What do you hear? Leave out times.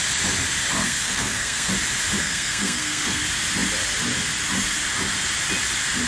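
Small 0-4-0 saddle tank steam locomotive chuffing as it hauls a train of coaches away: a regular beat of exhaust over a steady hiss.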